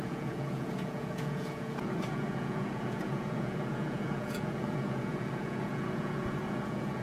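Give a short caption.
Air fryer running with a steady fan hum. Light clicks of tableware being handled.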